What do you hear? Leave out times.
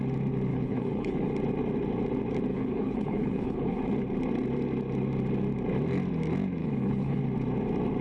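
Honda dirt bike engine running hard on a desert trail, heard from a camera mounted on the moving bike; the revs rise and fall again and again with throttle and gear changes.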